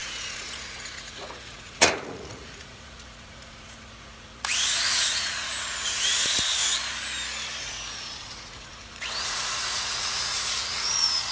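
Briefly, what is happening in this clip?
Angle grinder with a wire wheel brushing a freshly welded steel flange. Its high whine rises and dips as the wheel is pressed on and eased off. It runs in three spells, spinning down between them, with one sharp knock in the longer pause.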